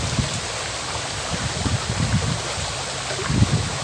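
Shallow river flowing, a steady rushing of water. Irregular low rumbles of wind buffet the microphone throughout, with the strongest gusts just after the start and near the end.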